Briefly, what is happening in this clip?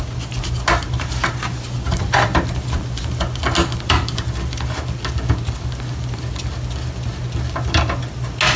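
Scattered faint clicks and scrapes of a screwdriver turning screws out of a steel case support beam.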